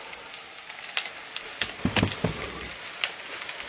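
Potato pancakes frying in vegetable oil in a pan: a steady sizzle with frequent crackles and pops of spitting oil, which the cook has been told comes from water in the oil. A couple of soft knocks about two seconds in.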